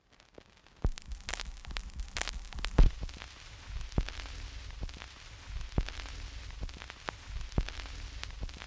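Crackling hiss with scattered sharp pops over a low hum, starting about a second in; the loudest pop comes about three seconds in.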